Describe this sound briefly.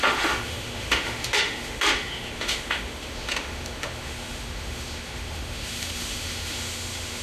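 Food sizzling on a grill.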